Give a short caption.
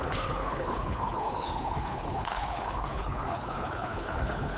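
Emergency-vehicle siren in a slow wail.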